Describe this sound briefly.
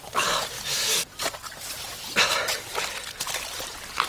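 Irregular rustling and squelching of movement through wet bog and heather, in short uneven bursts.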